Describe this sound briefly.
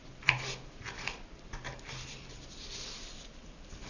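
Kitchen knife slicing and chopping tomatoes on a wooden cutting board: a run of irregular soft cuts, with the blade tapping the board, and a few sharper, louder knocks among them.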